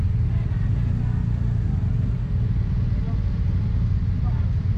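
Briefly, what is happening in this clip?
Motorcycle engines running at low speed, heard from the rider's helmet.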